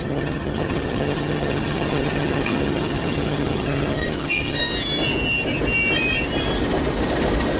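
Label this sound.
train wheels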